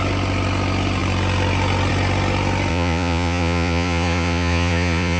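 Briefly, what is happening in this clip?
New Holland 5620 tractor's diesel engine running steadily under load while pulling a super seeder, whose rotary blades churn through the soil.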